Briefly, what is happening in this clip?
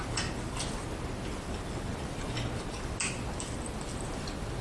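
Mouth sounds of a person eating seafood boil: sparse, irregular wet clicks and lip smacks, about eight across the stretch, over a faint steady hiss.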